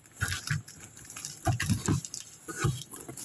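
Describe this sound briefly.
Packing tape being peeled and torn off a taped cardboard parcel by hand, a string of irregular crackles, rustles and knocks of tape and cardboard.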